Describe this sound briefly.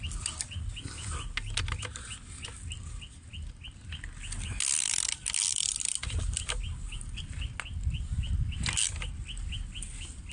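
Hand tools working on the connecting-rod bolts of a bared engine bottom end: runs of fast, even clicking, with a few louder metallic clanks and scrapes.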